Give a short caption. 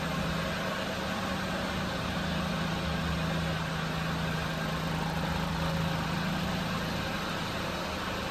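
1995 Mitsubishi Minicab truck's small three-cylinder engine idling steadily, a low even hum.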